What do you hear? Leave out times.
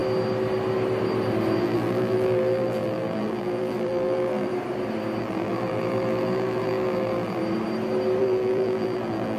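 Upright vacuum cleaner running steadily on carpet, a constant motor drone with a high whine above it. The drone wavers a little in pitch as the vacuum is pushed back and forth.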